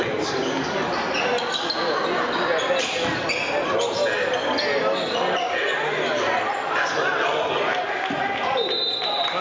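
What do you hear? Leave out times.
Basketball game sounds in a gymnasium: a ball bouncing on the hardwood court and players' feet over steady crowd chatter.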